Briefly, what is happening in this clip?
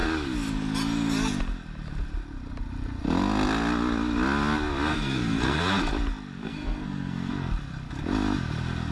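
Yamaha motocross bike engine heard from on board, its pitch rising and falling again and again as the throttle is opened and closed and gears are changed around the dirt track.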